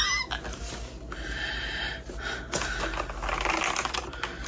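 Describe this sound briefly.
Typing on an Epomaker TH80 mechanical keyboard: scattered key clicks at an irregular pace.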